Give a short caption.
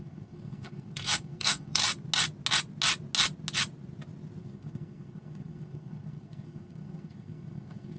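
Keokuk chert preform being worked for pressure flaking.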